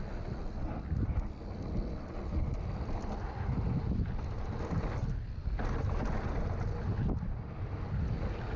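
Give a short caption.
Mountain bike riding fast down a dirt trail: tyres rolling and crunching over the packed dirt with the bike rattling, under heavy wind buffeting on the microphone that rises and falls with a few brief lulls.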